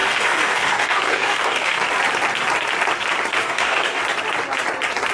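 Audience applauding: many hands clapping steadily, easing a little near the end.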